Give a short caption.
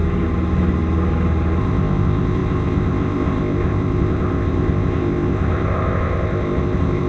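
Single-engine piston airplane's engine and propeller running steadily at takeoff power, heard from inside the cabin through the takeoff run and climb-out.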